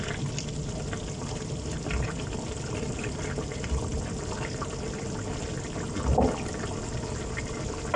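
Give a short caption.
Tomato-based chicken afritada sauce simmering in a frying pan on a gas burner: a steady low bubbling hiss as the sauce thickens and reduces. A few short knocks break through it.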